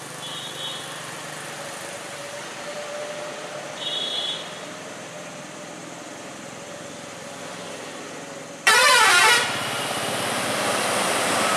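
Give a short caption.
Traffic on a hill hairpin bend: motorcycle, car and heavy-vehicle engines passing, with horns honking.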